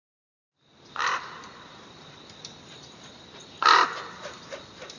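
A bird calls twice, about two and a half seconds apart, the second call louder, over a faint steady high whine.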